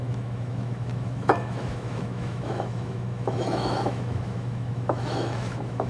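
Cloth kitchen towel rubbing against the rim of a ceramic plate as it is wiped clean, in two short scratchy passes, after a single sharp click about one and a half seconds in.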